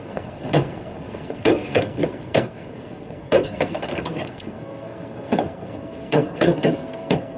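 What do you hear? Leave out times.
Irregular sharp metallic clicks and clinks of hand tools and fittings, about a dozen, as an air conditioner's outdoor unit is connected up to its refrigerant pipes.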